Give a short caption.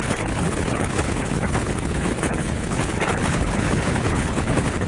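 Wind rushing over the microphone on a motorcycle moving at road speed, over the steady drone of its engine and tyres.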